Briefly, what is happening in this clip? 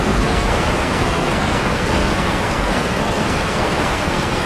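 Steady rain falling, an even, unbroken wash of rain sound from a recorded rain track.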